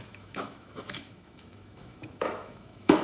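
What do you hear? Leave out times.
Irregular scratching, rustling and crinkling close to the microphone, with scattered sharp clicks.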